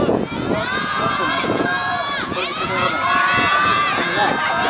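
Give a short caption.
Several voices at the trackside shouting encouragement to passing middle-distance runners, the calls overlapping with hardly a break.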